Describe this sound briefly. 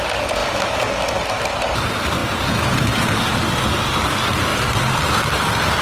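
Model passenger train running on its track.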